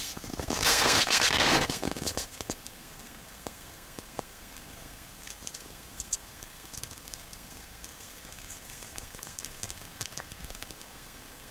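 Rustling and scuffing of fabric and handling for about a second, a second or so in, then quiet with a few faint clicks around nine and a half seconds in.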